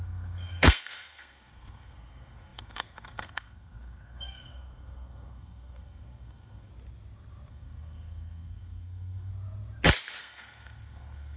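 Two shots from a Winchester Big Bore Model 70 .357 PCP air rifle, about nine seconds apart. Each is followed about two seconds later by a few quick clicks as the action is worked for the next pellet. These are shots 13 and 14 of a string on a single air fill.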